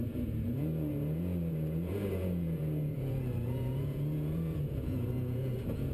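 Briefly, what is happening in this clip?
Lada rally car's four-cylinder engine heard from inside the stripped, caged cabin, revving up and down repeatedly.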